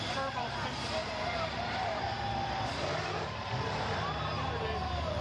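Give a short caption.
School bus engines running hard as the buses drive and crash in a demolition derby, under a constant din of crowd voices.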